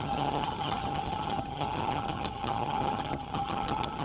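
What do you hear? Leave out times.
Log flume lift-hill conveyor belt and its side drive chains hauling the boat uphill: a steady mechanical clatter and rumble with a constant whine and many small rapid clicks.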